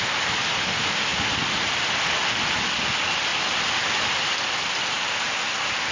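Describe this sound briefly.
Heavy hailstorm: hail and rain pelting down in a dense, steady hiss.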